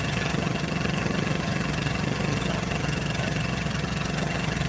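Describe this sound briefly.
A riding lawn mower engine on a mud mower running steadily as the mower drives along a trail.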